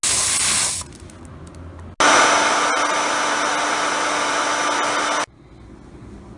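Two abrupt bursts of loud rushing hiss: a short one under a second long, then a steady one of about three seconds with a faint hum running through it.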